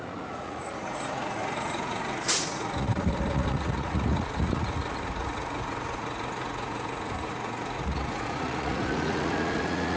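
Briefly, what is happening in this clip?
A bus pulling in to the stop: its engine grows louder as it approaches.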